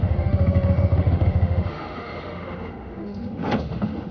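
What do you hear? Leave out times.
Xcentric Ripper XR42 vibrating ripper on a Hyundai 330 excavator hammering into dolomite and limestone, a fast, even pounding over the excavator's engine.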